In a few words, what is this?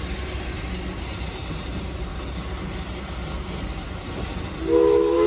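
steam whistle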